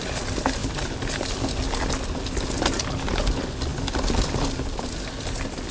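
Cube Stereo 150 full-suspension mountain bike rolling along a dirt forest trail: steady tyre noise, with scattered clicks and knocks from the bike over bumps and wind rumble on the handlebar-mounted microphone.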